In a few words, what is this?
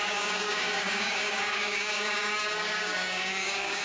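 racing motorcycle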